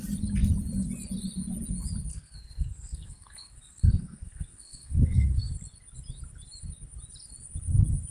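Small birds chirping in quick, scattered calls over a steady thin high-pitched whine, with a few low rumbles on the microphone.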